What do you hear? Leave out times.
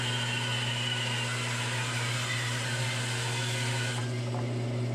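Bandsaw running with a steady motor hum, its blade cutting through a block of cocobolo heartwood with a hissing sawing noise.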